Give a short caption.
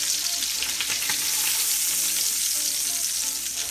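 Chicken breasts sizzling hard in hot clarified butter in a stainless steel sauté pan, a steady crackling fry, with metal tongs clicking against the pan as the pieces are lifted out.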